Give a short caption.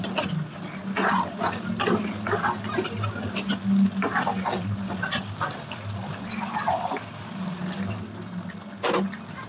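Steel spoon clinking and scraping against a metal kadai as chicken curry is stirred, with the liquid gravy sloshing.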